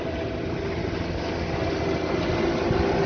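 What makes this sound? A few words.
motorboat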